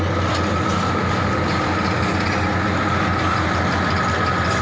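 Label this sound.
bus engine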